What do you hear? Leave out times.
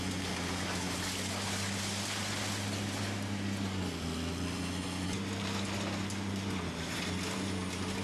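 Diesel engine of a Caterpillar long-boom demolition excavator running steadily under load, its pitch dipping and rising slightly as the hydraulics work. Over it, irregular crunching and clattering of concrete debris as the attachment breaks into the building's upper floor.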